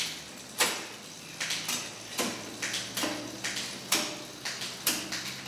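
Mountain bike drivetrain turned by hand in a work stand: the chain runs over an 11-speed 11-50 wide-range cassette (VG Sport / Ztto) with sharp clicks, roughly one to two a second, as it shifts from cog to cog.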